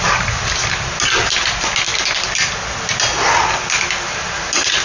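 Metal spoon stirring mussels and octopus in an aluminium wok, scraping the pan and clinking against the mussel shells in irregular clicks.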